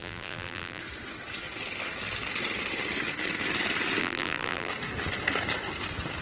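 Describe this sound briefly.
Battery-powered TrackMaster Emily toy train's small electric motor whirring as the engine runs along its plastic track, the sound swelling and fading as it goes round.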